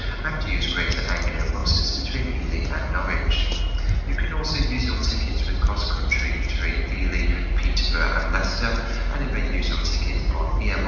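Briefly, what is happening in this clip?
Indistinct voices, with no words that can be made out, over a steady low rumble.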